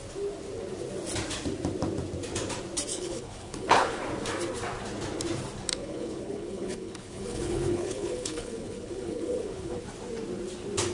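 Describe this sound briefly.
Rostov chilik fancy pigeons cooing without a break in a small loft, with occasional sharp clicks or taps.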